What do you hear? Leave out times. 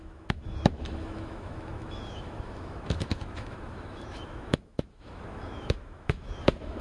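A hammer driving nails through asphalt roof shingles. The sharp strikes come in irregular groups of a few quick blows per nail.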